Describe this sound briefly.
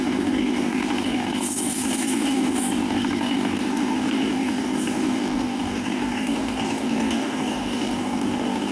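Two-stroke gas chainsaw running steadily while a felled tree is bucked into logs.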